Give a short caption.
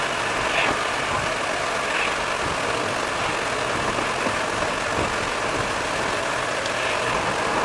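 Steady in-car driving noise of a car on a wet road, engine and tyre noise picked up inside the cabin by a windscreen dashcam.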